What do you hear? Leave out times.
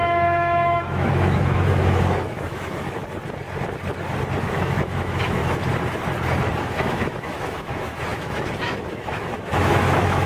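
Small narrow-gauge locomotive's engine running.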